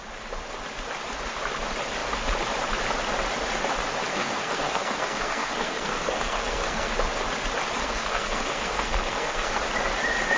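Creek water running and trickling over rocks, a steady rushing and babbling that fades in at the start. Near the end a single steady high tone comes in over it.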